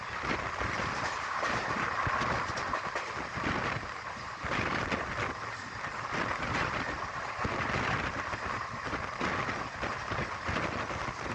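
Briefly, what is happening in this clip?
Steady running noise of a moving vehicle: a constant hiss with many small knocks and rattles over it.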